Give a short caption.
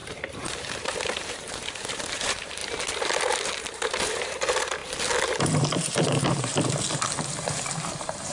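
Mammotion Luba 2 AWD robotic mower driving over forest ground with a branch caught across its front: twigs and dry leaves crackle and snap under its wheels in a stream of sharp clicks.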